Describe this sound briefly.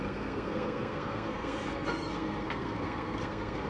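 JCB 3DX backhoe loader's diesel engine running steadily as the backhoe digs soil and lifts a loaded bucket.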